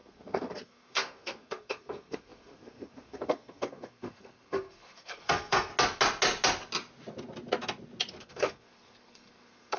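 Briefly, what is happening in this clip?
Clicks, knocks and scrapes of hand work: a drywall screw being driven with a hand screwdriver into a pilot hole in a steel post.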